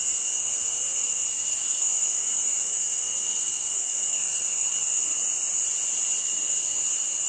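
Night insects chirring steadily, a continuous high-pitched trill with a fainter lower tone beneath it.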